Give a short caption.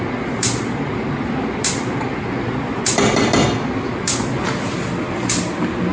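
Kitchen utensil and dish sounds as yellow mustard is scraped from a ceramic bowl into a stainless steel saucepan.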